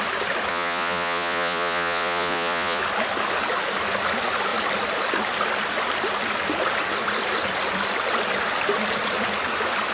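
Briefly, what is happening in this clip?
Steady rush of a flowing stream.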